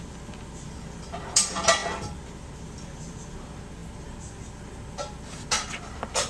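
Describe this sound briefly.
A cat's paw tapping and clinking against the glass wall of a snake enclosure.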